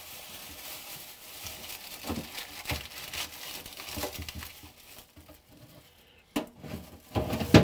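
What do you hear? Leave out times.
Scattered knocks and thuds with plastic crinkling as vegetables are fetched from a refrigerator.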